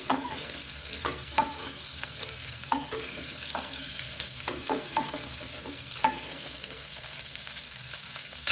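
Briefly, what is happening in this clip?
Oil sizzling steadily in a metal saucepan as shrimp fry, while a wooden spatula repeatedly scrapes and knocks against the pan, lifting the fried shrimp out.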